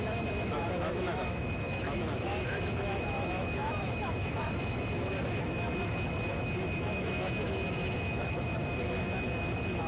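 Diesel locomotive engine running close by, a loud steady drone with a constant high whine over it, and people's voices mixed in.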